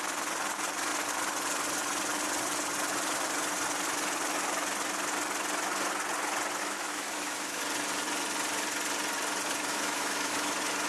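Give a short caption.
Steady engine and rotor noise of a helicopter in flight, an unbroken hiss with constant humming tones.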